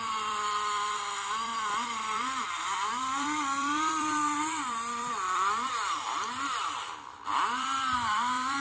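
Engine of a tree-cutting machine running on a television, its pitch rising and falling the whole time, with a short dip about seven seconds in.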